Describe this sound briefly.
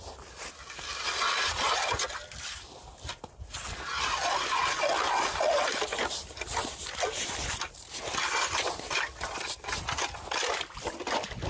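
Hand ice auger's steel blades scraping and grinding into wet ice, with slush sloshing in the hole, in uneven bouts as it is turned.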